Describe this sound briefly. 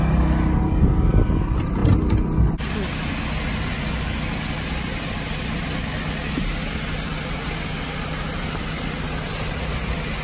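Unverferth seed tender's conveyor and engine running steadily while soybean seed is loaded into a planter.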